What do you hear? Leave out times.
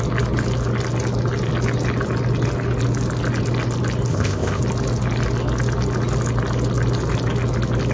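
Meatballs in tomato sauce simmering in an enamelled cast-iron braiser: faint, steady soft bubbling and ticking over a low steady hum.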